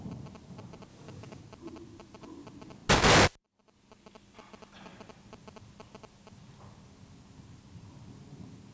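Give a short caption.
Low, indistinct indoor-arena background with irregular low rumbling.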